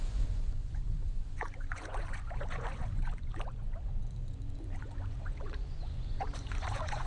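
Water splashing in irregular bursts as a hooked fish thrashes at the surface while it is played on ultralight tackle, over a steady low rumble.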